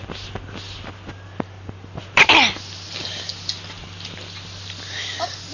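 A person's loud, short vocal burst about two seconds in, falling steeply in pitch, over light knocks and taps of handling on the phone microphone.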